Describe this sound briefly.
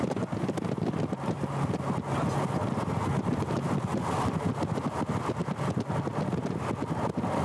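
Car driving, with steady road and engine noise and wind buffeting the microphone.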